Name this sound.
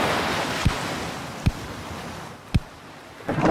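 hammer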